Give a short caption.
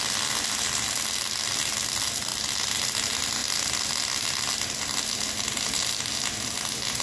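MIG welding arc crackling and hissing steadily as hardfacing wire is laid on the steel bucket.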